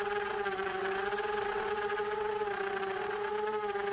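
Quadcopter's four EMAX MT2204 2300KV brushless motors spinning 5040 propellers, a steady whine with a rushing hiss heard from the onboard camera. The pitch sags slightly and recovers twice with the throttle, then rises sharply near the end.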